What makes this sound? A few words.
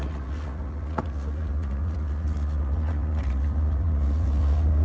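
boat engine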